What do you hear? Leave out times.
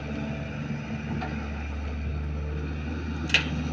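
Caterpillar tracked excavator's diesel engine running steadily as the machine works.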